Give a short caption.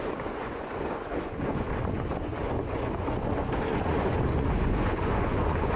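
Steady rumble of wind buffeting the action-camera microphone while riding, over the noise of the Surly Ice Cream Truck's fat tyres rolling on packed snow.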